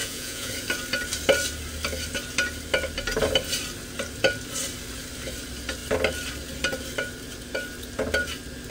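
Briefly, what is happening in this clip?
Chopped tomato and spice paste frying in oil in an aluminium pressure cooker, sizzling softly while a spatula stirs it and knocks and scrapes against the pot's metal sides.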